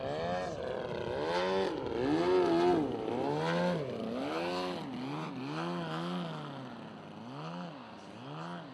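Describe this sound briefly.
Large radio-controlled aerobatic plane's engine and propeller, the pitch rising and falling again and again through the manoeuvres.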